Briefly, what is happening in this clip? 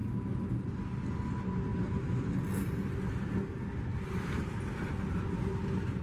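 Freight train's boxcars rolling past, a steady rumble of steel wheels on rail.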